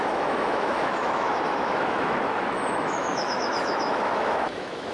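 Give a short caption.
Steady noise of road vehicles idling at a closed railway level crossing.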